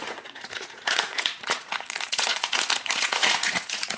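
Foil blind-bag packet crinkling and crackling as it is handled and torn open by hand, many quick irregular crackles from about a second in.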